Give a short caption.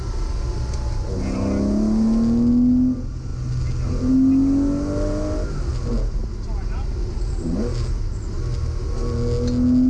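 Car engine heard from inside the cabin, accelerating hard through the gears: the pitch climbs, breaks at each shift and climbs again, in several bursts with lift-offs between them. A few sharp pops come as the throttle closes, the backfiring the driver thinks comes from extra exhaust back pressure and a slightly rich tune.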